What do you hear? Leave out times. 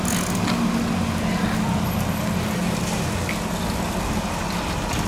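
Steady wind and road noise from riding a bicycle along a paved street.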